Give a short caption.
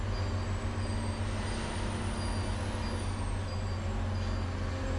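Diesel engine of an LGMG CMT96 off-highway dump truck running steadily under way, a constant deep drone, with a faint high whine that rises and falls several times.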